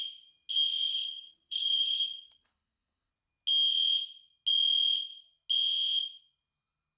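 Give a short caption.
EST Genesis fire alarm horn sounding in the temporal-three evacuation pattern.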